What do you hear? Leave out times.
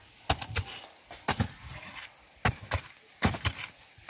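Short-handled digging tool chopping into hard earth at the bottom of a pit.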